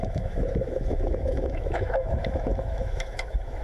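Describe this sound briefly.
Water heard underwater around a netted school of trevally: a dense, muffled rumble with a steady hum running through it and frequent short knocks and clicks.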